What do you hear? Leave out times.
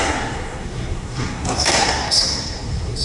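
Squash rally.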